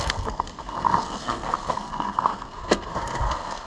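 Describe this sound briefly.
Mountain bike rolling over a loose, rocky gravel trail: tyres crunching on stones and the bike rattling.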